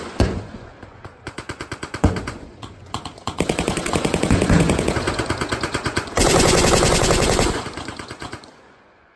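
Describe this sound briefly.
Machine guns firing long, rapid bursts one after another.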